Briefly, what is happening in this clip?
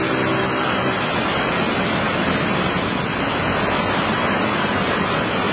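Massed engines of a dense stream of motor scooters riding past close by, a steady wash of engine and traffic noise with faint engine hums rising and fading as nearer scooters pass.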